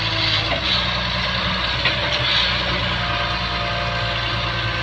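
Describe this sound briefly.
Daewoo Solar 130W wheeled excavator's diesel engine running steadily as it raises its boom and swings the loaded bucket.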